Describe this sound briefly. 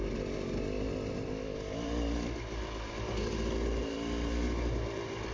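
Dirt bike engine running under way, its revs rising and falling again and again as the throttle opens and closes, over a steady low rumble.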